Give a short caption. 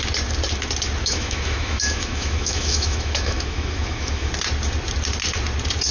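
A boiled, dyed gym chalk block being crushed and crumbled by hand in a stainless steel bowl. Irregular sharp crunches and clicks run throughout as hard chalk fragments break and clink against the metal, over a steady low hum.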